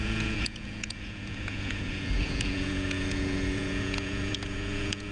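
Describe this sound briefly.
Motorcycle engine under way at road speed, with rushing wind noise.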